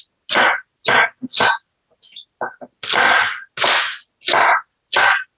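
Chef's knife thinly slicing a fennel bulb on a cutting board: a crisp cut and knock about every two-thirds of a second, some nine strokes with a short pause about one and a half seconds in.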